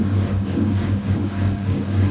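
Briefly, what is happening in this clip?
Vintage Candy 133 front-loading washing machine in its wash cycle: the motor hums steadily as the drum turns the wet bedding.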